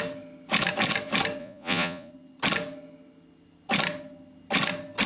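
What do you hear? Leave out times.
Kleinschmidt WPE3 keyboard perforator punching Wheatstone code into paper tape.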